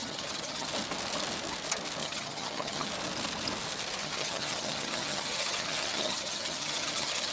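Heavy rain pelting a vehicle's windscreen: a steady hiss made of many small, rapid drop ticks.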